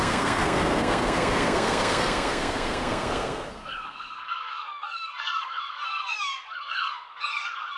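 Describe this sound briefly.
Ocean surf washing and breaking on a shore.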